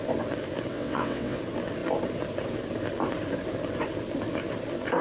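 A few faint, scattered knocks over a steady low hiss, with one sharper knock near the end.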